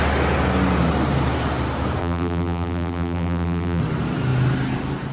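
Urban road-traffic ambience: a steady wash of car noise with a low engine hum, fading out near the end.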